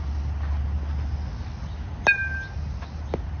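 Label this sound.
baseball glove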